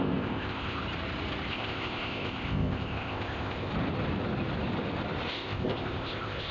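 Heavy diesel vehicle engines running at low speed, a cargo truck moving past and coaches idling: a steady low rumble.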